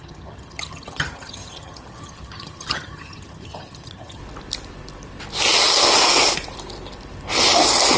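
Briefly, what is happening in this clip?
Close-up eating sounds of fried instant noodles: soft chewing and small clicks.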